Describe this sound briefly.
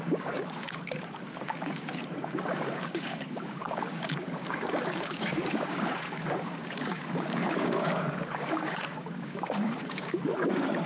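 Kayak being paddled over calm water: the paddle blades dip and splash in irregular strokes, with water rippling along the hull.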